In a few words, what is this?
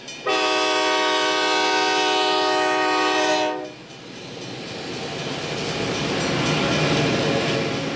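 train horn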